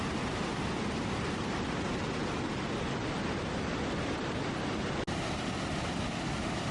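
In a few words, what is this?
waterfall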